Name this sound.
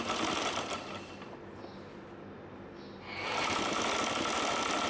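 sewing machine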